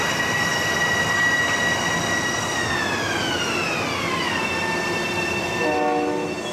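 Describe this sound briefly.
Metro-North Bombardier M7 electric multiple-unit train running along the far track, with wheel and rail noise and a high electric motor whine. The whine holds steady.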